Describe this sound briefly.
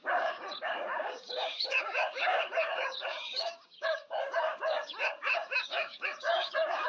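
A pack of desi village dogs barking and yelping in a fight, a dense run of overlapping rapid barks and yelps with barely a pause.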